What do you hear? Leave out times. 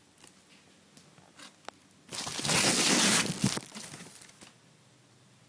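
Thin white packing wrap being peeled and pulled off a boxed stereo unit, in irregular crinkling and tearing rustles with a few sharp knocks of handling.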